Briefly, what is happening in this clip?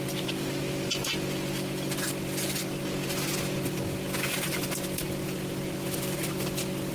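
Irregular scraping, rustling and clicking as the tough skin of a triggerfish is pulled and peeled by hand on a wooden chopping block, with a few sharp knocks on the block, over a steady low hum.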